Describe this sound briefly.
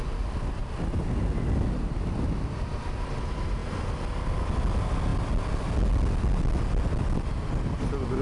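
Steady wind rush and buffeting on the microphone of a moving motorcycle, over its engine and tyre noise, with surges in the low rumble.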